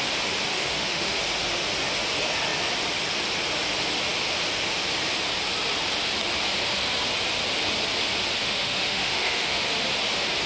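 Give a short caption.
Indoor fountain's water jets splashing: a steady rushing hiss that stays even throughout.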